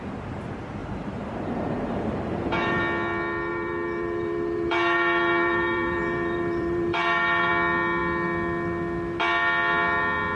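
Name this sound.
church bell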